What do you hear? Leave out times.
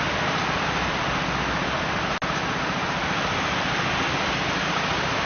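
Steady rushing noise from a nature ambience track.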